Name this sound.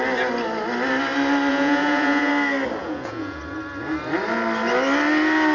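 motorcycle engine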